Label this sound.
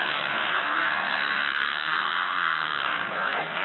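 dirt bike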